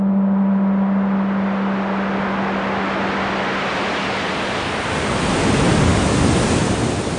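A swelling whoosh of noise that grows steadily brighter and louder, peaking about five and a half to six and a half seconds in. Under it, a low steady drone fades out about four and a half seconds in.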